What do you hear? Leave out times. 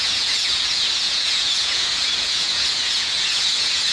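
A flock of several hundred rose-ringed parakeets calling at once: a dense, unbroken chorus of high-pitched, overlapping screeches.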